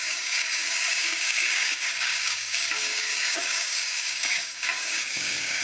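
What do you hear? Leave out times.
Chopped tomatoes and browned onions sizzling steadily in hot oil in a large metal pot, stirred with a metal spatula that gives small scraping clicks.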